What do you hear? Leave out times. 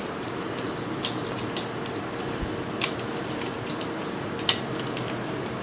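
Hard plastic toy parts clicking and tapping as a launcher accessory's handle is fitted into an action figure's hand: scattered small clicks, four of them sharper, over a steady background hiss.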